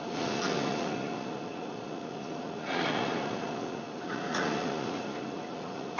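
A few faint sips and swallows of milk from a glass, with soft breaths through the nose, over a thin steady electrical hum.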